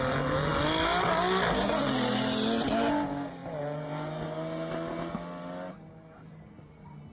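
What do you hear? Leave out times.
Drift cars' engines revving in repeated rising and falling sweeps as the cars slide sideways in tandem, with tyres screeching under the engine noise.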